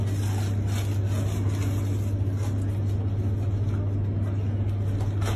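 A steady low hum, with faint rustling and light knocks of a plastic bag being handled.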